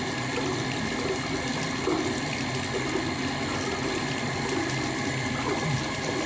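Bathroom sink tap left running: a steady hiss of water.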